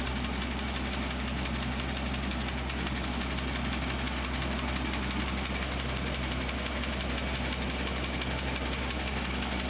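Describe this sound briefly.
Tractor engine running steadily while powering a hydraulic sickle-bar brush trimmer on its rear arm.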